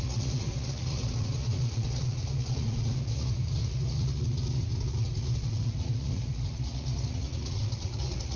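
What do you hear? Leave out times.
Butler Performance 505 cubic-inch Pontiac V8, fuel-injected with a billet roller cam, idling steadily, heard at the exhaust tips behind the car.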